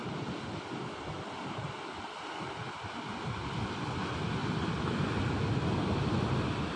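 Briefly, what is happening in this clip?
Ocean surf breaking and washing up onto a sandy beach among rocks.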